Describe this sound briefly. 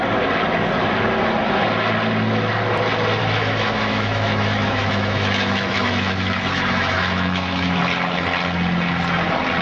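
Avro Lancaster bomber's four Rolls-Royce Merlin V12 piston engines running as it flies a low pass and heads away: a loud, steady propeller drone.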